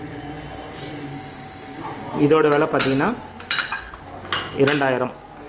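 Light metallic clinks and knocks of an aluminium candle mould being handled, several of them in the second half, over a steady low hum. A voice is heard in the background alongside the clinks.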